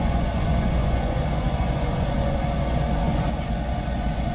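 CNC lathe running with a steady hum while machining a 4140 high-tensile steel cylinder liner from bar stock under flowing coolant, the drill boring into the spinning part.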